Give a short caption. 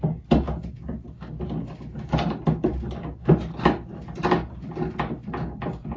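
Small screws being driven by hand with a Phillips screwdriver through metal mending plates into a wooden board.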